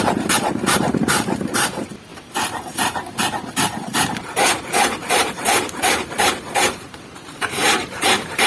Sound effects > Other
Dicing Apples
Quickly dicing apple on a chopping board Tbh it also sounds like wild scraping...
chop, vegetable, slice, kitchen, slicing, apple, chopping, dicing, scrape, cut, knife, cutting